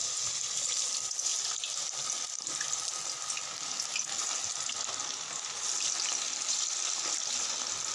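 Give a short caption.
Marinated chicken pieces deep-frying in hot oil: a dense sizzle full of small crackles.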